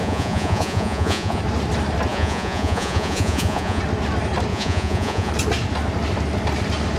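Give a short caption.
Antique stationary gas engines and other show machinery running together in a continuous clattering din.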